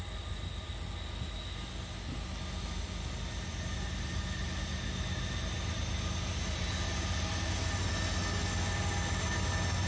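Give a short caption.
Approaching freight train led by diesel locomotives: a heavy low rumble that grows steadily louder.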